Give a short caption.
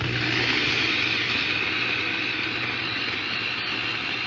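Electric mini food chopper: a few plastic clicks as the lid and motor head are fitted.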